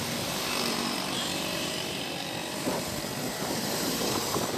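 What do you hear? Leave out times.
Road traffic crossing a bridge.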